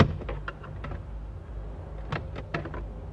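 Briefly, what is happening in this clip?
Irregular sharp clicks and knocks of a Ford Falcon's plastic interior trim panels and clips being handled around the lower dash side and door sill.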